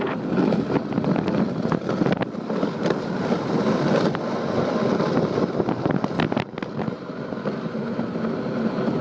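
Wind buffeting the microphone over the low, steady rushing noise of an iceboat sailing across clear ice on its runners, with a few sharp clicks.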